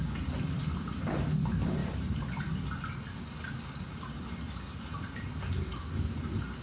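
Recorded rain and thunderstorm sounds from a sleep app played through a speaker with the bass boosted: steady rain with scattered drops, and a crack of thunder about a second in that rolls into a low rumble.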